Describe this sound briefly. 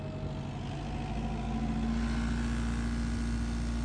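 A 65 HP tractor's diesel engine running under load, driving an 8-foot Maschio rotavator through hard black soil.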